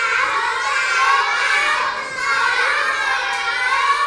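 Many young children's voices talking and calling out at once, a dense overlapping classroom chatter with no single voice standing out.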